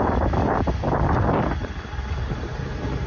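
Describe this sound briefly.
Wind rushing over the microphone aboard a sailing catamaran under way. The rush is steady with a low rumble.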